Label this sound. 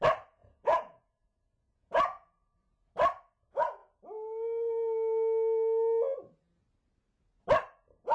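dog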